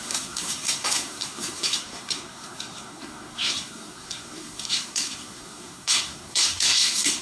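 A dog's claws clicking and tapping irregularly on a hard floor as it steps and paws about, with a louder flurry of taps about six to seven seconds in.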